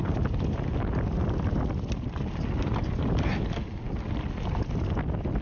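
Wind buffeting the microphone over the clatter and ticking of a mountain bike rolling fast over a rough trail, with many short knocks.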